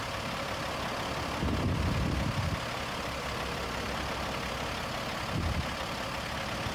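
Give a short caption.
Heavy truck diesel, the Cat engine of a Peterbilt 385, idling steadily.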